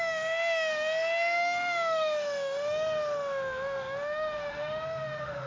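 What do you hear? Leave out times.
Several fire truck sirens sounding at once as the trucks pass: overlapping wails that sweep slowly up and down, mixed with faster warbling sirens, over the low rumble of truck engines.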